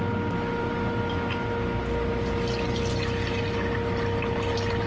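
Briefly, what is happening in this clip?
Glass and metal kitchenware clinking a few times as cooking oil and fried fish flakes are strained through a mesh strainer into a glass bowl.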